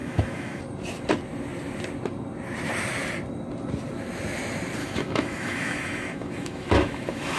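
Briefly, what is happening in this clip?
A VHS cassette and its sleeve being handled: scattered plastic clicks and knocks with soft rustling between.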